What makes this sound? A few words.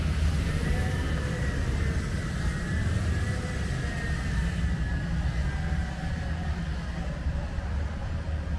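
traffic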